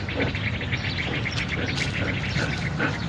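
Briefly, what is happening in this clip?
Small birds chirping.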